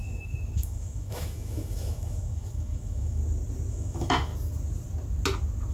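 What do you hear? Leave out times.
Handling knocks and clicks of a plastic speaker housing being fitted back into a particleboard subwoofer enclosure.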